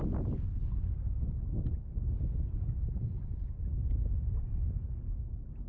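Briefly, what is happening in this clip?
Wind rumbling on the microphone of a kayak out on choppy open water, with water slapping against the plastic hull now and then.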